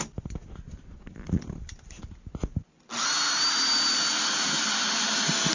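Cordless drill-driver: a short burst at the start, handling clicks and knocks, then a steady run of about three seconds with a high whine from a little over two and a half seconds in, driving a screw into the inverter's mounting.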